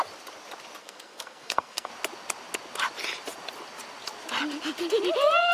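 Close-up mouth noises of someone eating grilled fish by hand: irregular wet smacks and sharp lip clicks. About five seconds in comes a long drawn-out vocal 'mmm' of enjoyment that rises and then falls in pitch.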